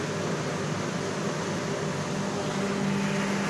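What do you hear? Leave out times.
Automatic wet blasting machine running: a steady hiss of water-and-abrasive slurry spraying inside the cabinet over a constant machine hum.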